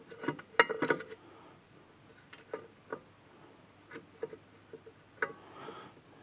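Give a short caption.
Scattered light metallic clicks and clinks of rear disc-brake parts being handled: the caliper and pads being fitted over the rotor by hand.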